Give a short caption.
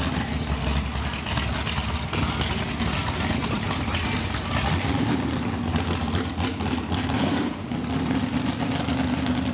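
Front-engine dragster's blown V8 running loud and lumpy through its open headers as the car creeps along at low speed. The engine speed rises slightly now and then.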